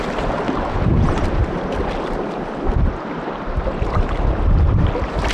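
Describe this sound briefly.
Shallow stream water rushing and rippling around the wader.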